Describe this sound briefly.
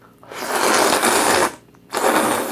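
Close-up mouth sounds of a person eating jjajangmyeon: steady wet chewing clicks throughout.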